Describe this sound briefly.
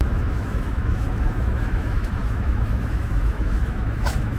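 Open-air city ambience: a low, uneven rumble of wind on the microphone over faint distant traffic.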